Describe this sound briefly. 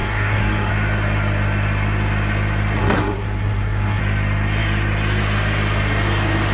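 Bobcat E35 mini excavator's diesel engine running steadily while its Baumalight CXC530 hydraulic mower cuts through woody brush.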